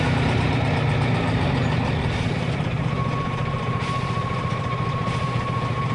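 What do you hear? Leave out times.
Scania L94UB city bus's diesel engine and ZF automatic drivetrain running while the bus drives, heard from inside the passenger cabin.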